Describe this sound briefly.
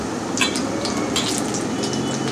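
Besan-battered eggplant slices deep-frying in hot oil in a steel kadhai: steady sizzling with scattered pops and crackles.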